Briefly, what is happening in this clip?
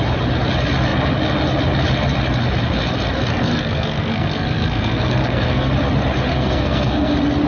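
Caterpillar excavator's diesel engine running steadily while it digs and loads, its pitch sagging and recovering as the hydraulics take load.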